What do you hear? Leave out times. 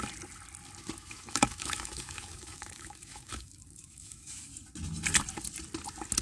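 Soft blocks of grey dirt crumbled and rubbed by hand over a bucket of water, the crumbs dropping and splashing into the water in irregular bursts with short quiet gaps.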